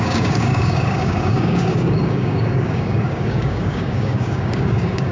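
Steady background traffic noise, with a few faint light clicks of a thin pin tool working on a metal watch bracelet link.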